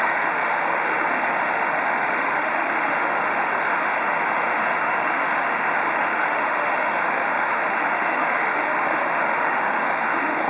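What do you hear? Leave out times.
Eurocopter EC 135 twin-turbine helicopter running on the ground with its rotor turning, a loud, steady turbine and rotor noise as it waits at flight idle before lift-off.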